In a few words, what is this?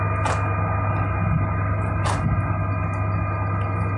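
hum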